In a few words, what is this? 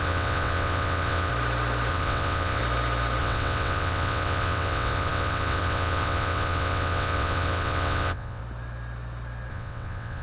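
construction machinery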